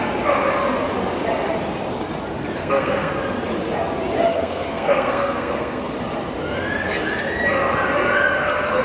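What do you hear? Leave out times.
Dogs barking and yipping at intervals over a background of crowd chatter.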